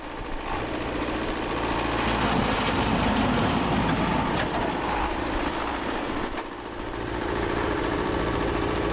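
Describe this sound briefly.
A 1976 Case 1210 tractor's three-cylinder diesel engine runs steadily while the tractor drives and turns under its own power.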